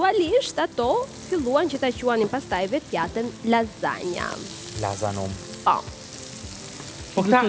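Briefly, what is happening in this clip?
A pan of zucchini and red onion frying in olive oil.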